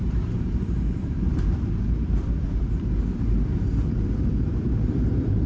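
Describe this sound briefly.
Cabin noise of a Qantas Boeing 737 just after landing.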